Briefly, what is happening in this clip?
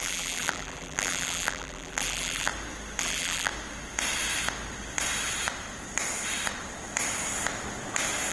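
TIG welding arc pulsing in an even rhythm.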